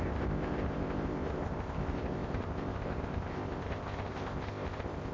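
Wind buffeting the microphone on the deck of a ship under way, a loud, constant rush with no letup.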